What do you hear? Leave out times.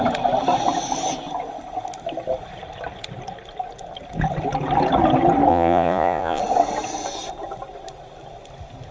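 Scuba diver breathing through a regulator underwater.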